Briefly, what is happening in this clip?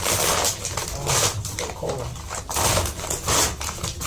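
Parcel packaging being torn open and crumpled by hand: a run of short crinkles and rips.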